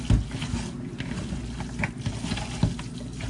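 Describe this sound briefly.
Bare hands squishing and kneading a wet meatloaf mixture of raw ground beef, tomato and bread in a plastic bowl, in small irregular squelches.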